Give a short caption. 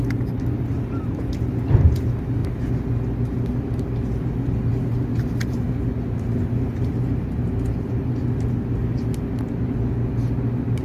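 Steady low mechanical hum, with faint scattered clicks of a kitten chewing chicken and rice.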